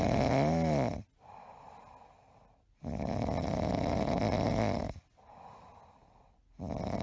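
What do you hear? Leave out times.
Cat snoring.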